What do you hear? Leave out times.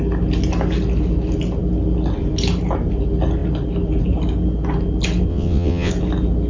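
A person eating close to the microphone, chewing mouthfuls of Hamburger Helper pasta, with scattered wet mouth clicks and a few short clinks of a metal fork against the plate.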